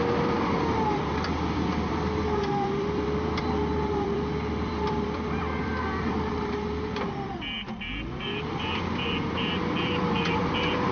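JCB backhoe loader's diesel engine running steadily as the machine drives over sand. About seven and a half seconds in, the engine note dips and climbs again as the machine changes into reverse, and its reversing alarm starts beeping, about three beeps a second.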